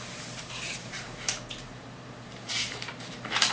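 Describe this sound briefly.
Paper rustling as a squared-paper notebook is handled and its page turned: a few short brushes of paper.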